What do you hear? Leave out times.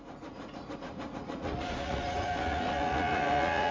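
Steam train.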